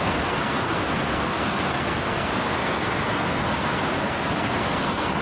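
Steady loud rushing of a river waterfall, cutting off abruptly near the end.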